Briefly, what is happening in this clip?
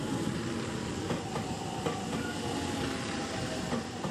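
Aonami Line 1000 series electric train running into the platform, its wheels clacking over the rail joints with a falling whine as it slows.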